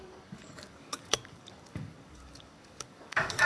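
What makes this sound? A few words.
rooster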